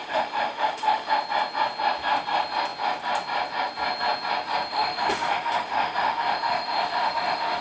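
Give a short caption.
Model trains running on the layout's track: a steady mechanical whirr with a fast, regular clicking pulse through it.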